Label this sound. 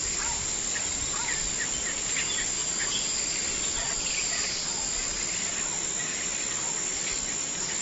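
birds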